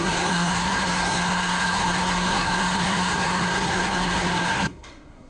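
Electric blender running steadily as it grinds the mung-bean filling, a constant motor hum and whine, then switched off abruptly about four and a half seconds in.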